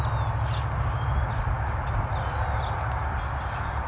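Steady low wind rumble on the microphone outdoors, with scattered faint bird chirps.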